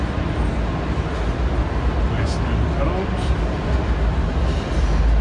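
Steady low rumble of a busy exhibition hall, with indistinct voices in the background.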